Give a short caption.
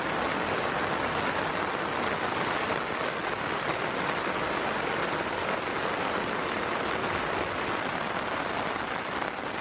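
Heavy rain pouring steadily, a dense even hiss with no letup.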